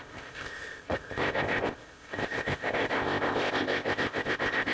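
Steel file rasping across the end of a dry spruce shovel handle, rounding it to fit the shovel's sleeve. A short spell of strokes about a second in, then from about two seconds on a fast, even run of short strokes, roughly five a second.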